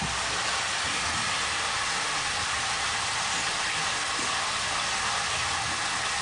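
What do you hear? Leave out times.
Steady hiss of running water from a bathtub tap or hand shower.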